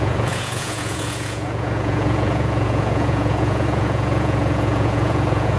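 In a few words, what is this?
truck engine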